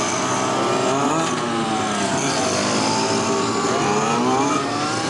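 Several radio-controlled model race cars' small two-stroke engines running at once, their overlapping high pitches rising and falling as they rev up and back off.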